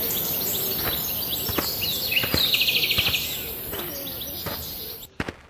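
Several wild birds chirping and calling, with a fast rattling trill about two and a half seconds in, over a steady high hiss. The hiss cuts off suddenly near the end, and a few sharp clicks follow.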